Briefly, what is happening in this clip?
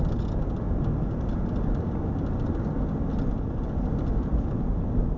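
Steady low rumble of travel heard from inside a moving vehicle, even throughout, with a few faint clicks.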